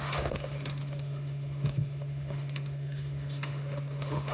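A few light metallic clinks as a socket wrench on a long extension is fitted onto suspension bolts, over a steady low hum.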